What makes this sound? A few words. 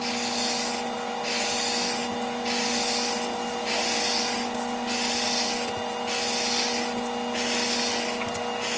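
pencil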